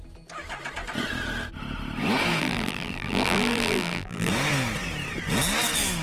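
2011 Triumph Speed Triple's 1050 cc inline three-cylinder engine, heard through its stock under-seat exhaust cans, revved up and let fall back four times in a row from a standstill.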